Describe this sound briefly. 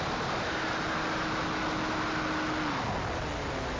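Radio-controlled P-51 Mustang model's motor and propeller running in flight, with wind rushing over the onboard camera.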